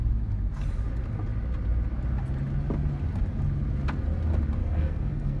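Four-by-four's engine running, heard from inside the cabin: a low drone that shifts up and down, with a few sharp knocks and rattles from the cab on the rough dirt track.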